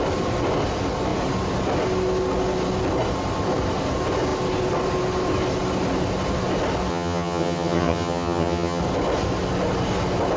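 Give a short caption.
Meitetsu 6000 series electric train running along the line, heard from inside at the front: a steady running noise with a hum, and now and then a click from the wheels on the rails.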